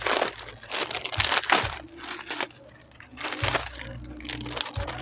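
Plastic packaging crinkling and tearing as a parcel is opened by hand, in irregular bursts with a short lull about halfway through.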